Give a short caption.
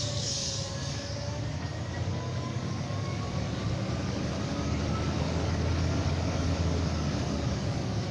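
Scania 113 truck's diesel engine heard from inside the cab on a long mountain descent, held in a low gear for engine braking: a steady drone with a whine that slowly rises and falls in pitch.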